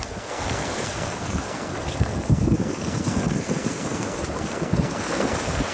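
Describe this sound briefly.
Storm waves washing up a pebble shore, rising and falling in swells, with strong wind buffeting the microphone in gusts.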